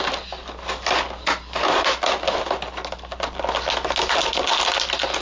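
Hard plastic packaging tray crackling and clicking as action-figure accessories are pried out of it by hand: an irregular run of sharp clicks and rustles.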